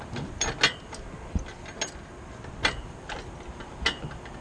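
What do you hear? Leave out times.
A hand ratchet wrench clicking in short quick runs, with sharp metal clinks from tightening the antenna's mounting hardware on the tower pipe.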